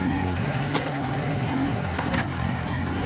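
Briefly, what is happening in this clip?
Ford 555 backhoe's diesel engine running steadily under hydraulic load.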